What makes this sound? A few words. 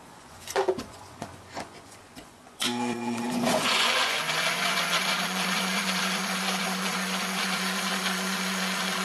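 blender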